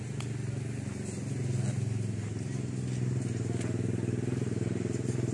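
A motor vehicle engine running steadily at idle, a little louder from about two seconds in.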